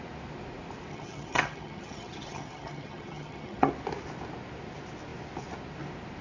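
Cardboard toilet-paper-tube puppets knocking and tapping against a clear plastic storage bin as they are set inside it: two sharp knocks, about one and a half and four seconds in, the second the loudest, then a few fainter taps.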